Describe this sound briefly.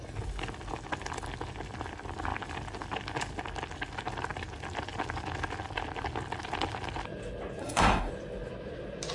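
Knife piercing and tearing the plastic cling film on a supermarket tray of chicken.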